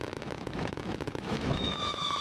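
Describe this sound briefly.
Fireworks going off in a rapid, continuous barrage of crackling bursts and bangs.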